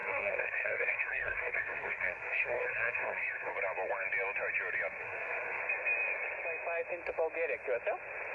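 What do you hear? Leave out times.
A distant amateur station's voice received on single sideband through a Yaesu FT-817 transceiver's speaker.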